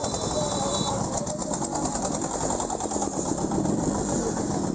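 Yamaha RX100's 98 cc single-cylinder two-stroke engine idling with a fast, even pulse while stopped in traffic. A steady high-pitched beep sounds for about the first second.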